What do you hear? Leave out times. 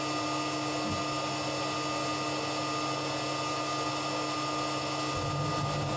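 Spinogy X22 CNC router spindle spinning a 10 mm three-flute end mill at about 17,500 RPM: a steady high whine made of several fixed tones.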